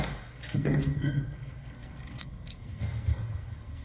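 A front door being unlocked and opened: two sharp clicks from the lock and latch a little past halfway, close together, amid handling noise from the phone being carried.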